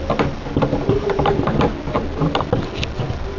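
Irregular light clicks and taps of a hand handling a USB cable plug against a laptop, pushing it into the side port, with a few sharper clicks about half a second, one and a half and two and a half seconds in.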